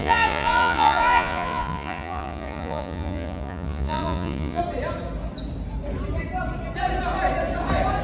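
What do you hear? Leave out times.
A basketball bouncing on a hardwood gym floor in short, scattered thuds, with voices of players and onlookers calling out over it.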